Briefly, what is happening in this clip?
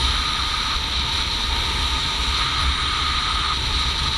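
Motorcycle cruising at a steady speed, with wind rumble on the microphone, a steady engine drone and a constant high hiss or whine. Revs and speed do not change.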